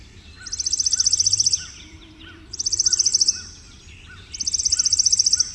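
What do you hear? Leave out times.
Chipping sparrow.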